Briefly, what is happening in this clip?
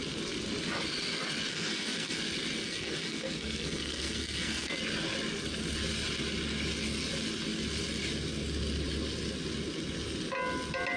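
Vegetables frying in a cast iron skillet on a gas camping stove: a steady sizzle while they are stirred.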